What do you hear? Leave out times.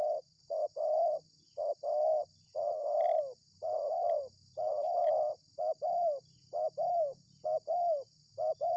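Spotted dove cooing.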